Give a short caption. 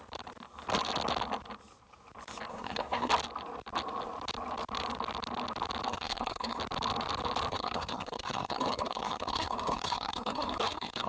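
Riding down a rough dirt trail: steady rolling and rattling noise, broken by frequent sharp knocks as the ride jolts over bumps and stones.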